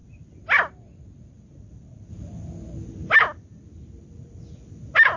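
Caged francolin (teetar) giving three short, sharp calls, a couple of seconds apart, used as a decoy to lure wild birds into the trap.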